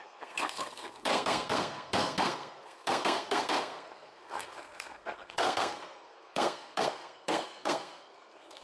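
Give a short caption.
Handgun shots fired rapidly in quick strings of two to six, with short pauses between strings as the shooter moves to new positions.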